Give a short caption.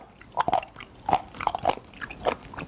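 Close-miked chewing of raw spoon worm (gaebul) sashimi.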